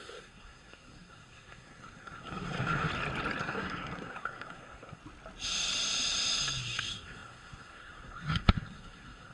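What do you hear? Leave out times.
Scuba diver breathing through a regulator underwater: three or four slow breaths, each a hissing draw of air through the regulator alternating with a rush of exhaled bubbles.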